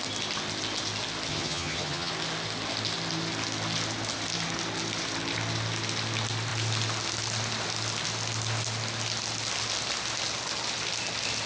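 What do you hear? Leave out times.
Steady rain falling on paving and garden foliage, a dense patter.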